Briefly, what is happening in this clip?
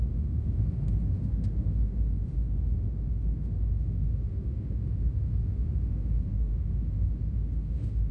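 Steady cabin noise inside a jet airliner descending towards landing: an even, low rumble of the engines and rushing air, unchanging throughout.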